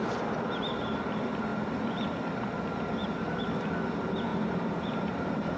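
Short, high bird chirps, repeated about once a second, over a steady low outdoor rumble that grows slightly louder near the end.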